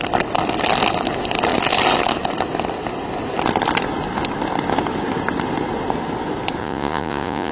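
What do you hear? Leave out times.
Hurricane-force wind with driving rain, buffeting the microphone in uneven gusts.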